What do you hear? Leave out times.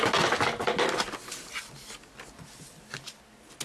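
Clear plastic packaging of a Logitech G400 mouse being handled and pried open: crinkling and crackling in uneven bursts, with many sharp clicks.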